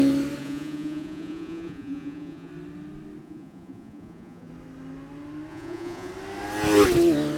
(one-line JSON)
{"title": "Jacksons Ln, Scarborough, UK - Gold Cup 2020 ...", "date": "2020-09-11 11:07:00", "description": "Gold Cup 2020 ... Classic Superbike practice ... Memorial Out ... dpa 4060s to Zoom H5 clipped to bag ...", "latitude": "54.27", "longitude": "-0.41", "altitude": "144", "timezone": "Europe/London"}